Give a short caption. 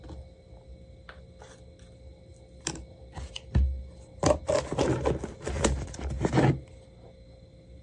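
Baby bottle of formula being made up: scattered clicks, knocks and rustles of handling the bottle and formula can.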